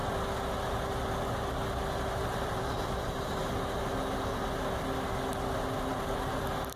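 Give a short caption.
Engine of a truck-mounted crane running steadily while it lowers a sign cabinet.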